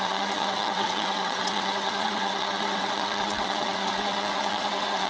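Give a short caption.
Bench-top mortar mixer's electric motor running steadily, its paddle churning a bowl of wet mortar.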